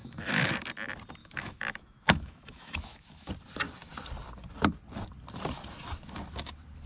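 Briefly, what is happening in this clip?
Plastic front grille of a Porsche Boxster being worked out of the bumper cover by hand: repeated clicks, snaps and rattles of its plastic clips and frame.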